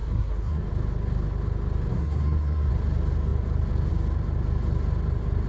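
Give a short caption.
Diesel engine of a Scania N230UD double-decker bus heard from inside the passenger saloon as the bus drives through town.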